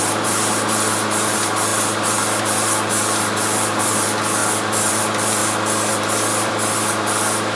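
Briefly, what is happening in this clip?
Aerosol spray-paint can hissing almost without pause as a light first coat of paint is sprayed onto a steel plow blade; the hiss cuts out briefly again and again between passes.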